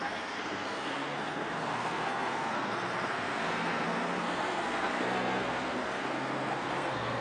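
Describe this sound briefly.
Street traffic noise.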